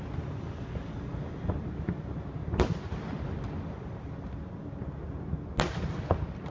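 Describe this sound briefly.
Aerial firework shells bursting in the distance.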